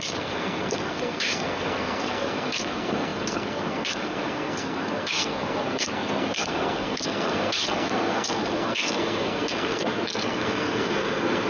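Small waves slapping against a harbour wall: a steady wash of sea and wind, broken by about twenty short, sharp splashes at uneven intervals, coming thickest in the second half.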